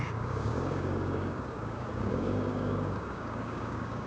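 Boat engine running steadily at low revs, its note shifting slightly as the boat is manoeuvred into a mooring.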